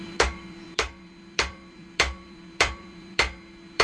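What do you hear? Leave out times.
Hand hammer striking red-hot steel on an anvil.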